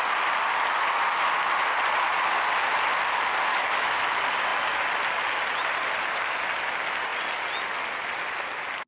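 A crowd applauding steadily, ending in an abrupt cut-off about eight and a half seconds in.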